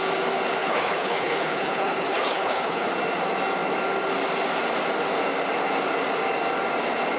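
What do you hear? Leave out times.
Train locomotive running loudly alongside the platform with a steady, many-toned drone.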